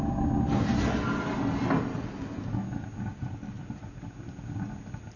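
A homemade waste-oil burner in a converted coal stove runs with a steady low rumble that dies down over the last few seconds as the stove door is opened and the air stops being forced through its center pipe. A single clank sounds about one and a half seconds in.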